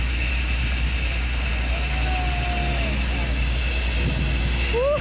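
A single-engine turboprop jump plane's engine idles with a steady drone and a high whine. Near the end a person's voice calls out.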